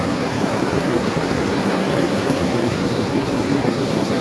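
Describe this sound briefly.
Fast, muddy river in flood rushing steadily over stones, a constant even roar of water.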